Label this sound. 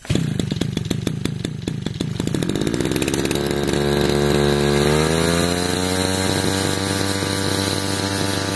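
brush cutter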